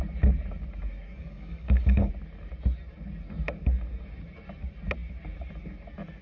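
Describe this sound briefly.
Wind and choppy water buffeting a camera mounted on a vessel: a low rumble broken by irregular thumps and sharp knocks.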